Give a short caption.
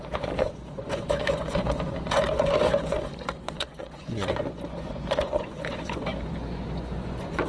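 Irregular clicks and knocks of hard plastic as a fuel pump module assembly is handled and worked over with a small flathead screwdriver.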